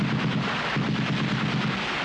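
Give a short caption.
Sustained battle gunfire.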